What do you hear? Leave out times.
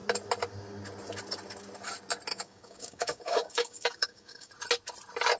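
Scattered light clicks, knocks and rustles of hands handling beech tray sides and plastic spring clamps on a worktable.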